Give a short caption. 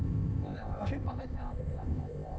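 Steady low rumble of street traffic.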